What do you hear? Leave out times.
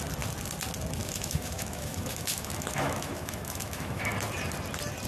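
Pile of dry leaves burning, crackling with many small sharp pops.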